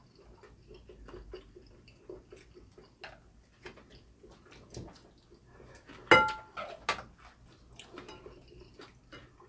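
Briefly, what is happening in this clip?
Chopsticks and spoons clicking and scraping against ceramic bowls during a meal, in scattered light taps.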